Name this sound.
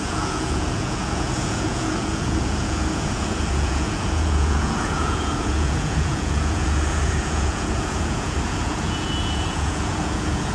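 excavator engine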